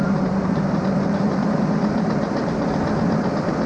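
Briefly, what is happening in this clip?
Bulldozer's diesel engine running hard under load as it pushes a log truck up a soft dirt road.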